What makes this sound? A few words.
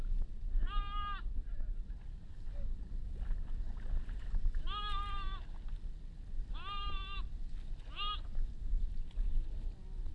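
goat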